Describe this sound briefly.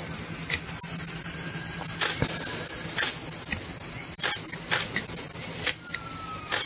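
Rainforest insects making a steady high-pitched buzz with scattered clicks.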